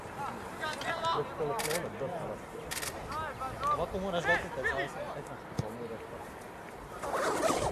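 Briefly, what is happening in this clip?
Voices calling and shouting across an outdoor football pitch during play, with a few sharp knocks of the ball being kicked.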